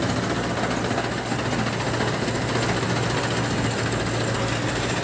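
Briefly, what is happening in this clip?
Sonalika DI-60 RX tractor-mounted combine harvester running under load while harvesting.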